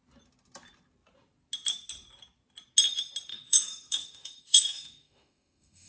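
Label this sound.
toothbrush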